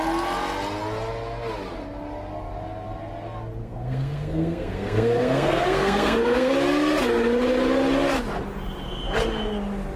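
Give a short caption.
Ferrari 458 Speciale's naturally aspirated V8 through an aftermarket Fi exhaust, heard from inside the cabin under hard driving.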